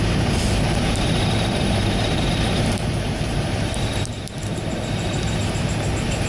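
Night-time outdoor ambience: a steady low rumble, with an insect trilling in repeated stretches of a second or two and a few faint clicks.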